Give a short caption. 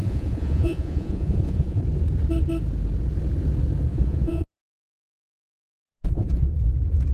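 Car engine and tyre rumble heard from inside the cabin, steady and low, broken by short car-horn toots.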